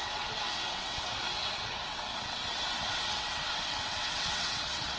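Helicopter running on its pad before takeoff: a steady high turbine whine over the continuous rush of the engines and turning rotor.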